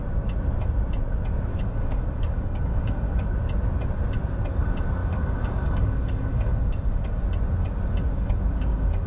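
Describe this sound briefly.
Semi truck on the move.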